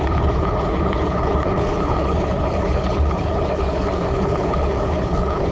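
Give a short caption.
Steady wind rush and road rumble from a road bicycle ride, picked up by a handlebar-mounted camera at around 30 km/h on wet asphalt. It is loud and even throughout, with a heavy low rumble.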